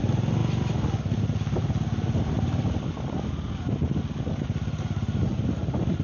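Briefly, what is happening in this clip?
Small motorcycle engine running at low speed with a steady rapid putter as the bike rides along a rough lane.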